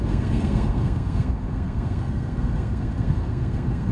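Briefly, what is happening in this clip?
Steady low rumble of road and engine noise heard inside the cabin of a moving car.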